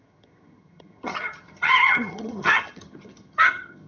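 A pet dog barking about four times, starting about a second in; the second bark is longer and bends in pitch.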